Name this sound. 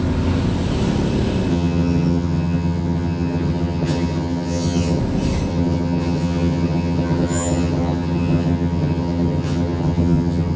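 bus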